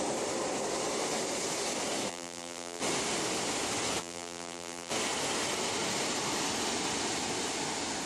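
GWR Class 150 Sprinter diesel multiple unit arriving and running past close by, with a steady noise of engines and wheels on the rails. The noise eases off over the last couple of seconds as the train slows for its stop.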